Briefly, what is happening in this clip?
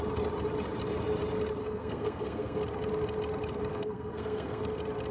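Willys jeep engine running under way, heard from inside its cab.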